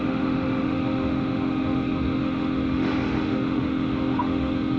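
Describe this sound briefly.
Steady low hum and faint hiss on a telephone line during a pause in a recorded 911 call.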